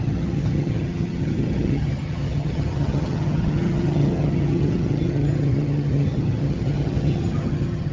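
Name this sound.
motor scooter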